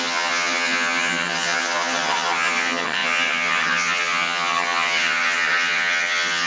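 Aerosol can spraying foam in one long, steady hiss that cuts off suddenly near the end.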